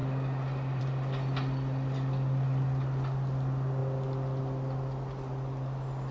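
British Rail Class 43 HST power car's diesel engine running with a steady low drone as the train approaches slowly, with scattered light clicks over it.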